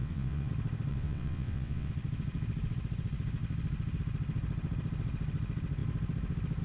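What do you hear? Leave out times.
Triumph motorcycle engine idling steadily while stopped.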